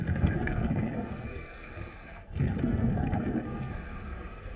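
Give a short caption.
Scuba diver breathing through a regulator underwater.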